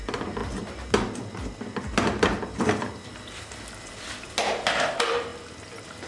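Aluminium pressure cooker lid being worked loose and lifted off the pot: a series of light metal clanks and scrapes.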